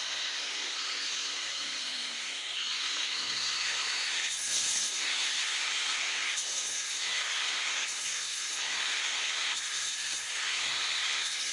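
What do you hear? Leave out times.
Electric angle grinder grinding steel bar, with a continuous loud abrasive screech. Its motor whine slides down in pitch a few times as the disc is pressed into the metal.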